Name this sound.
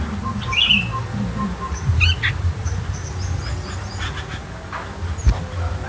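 bulbul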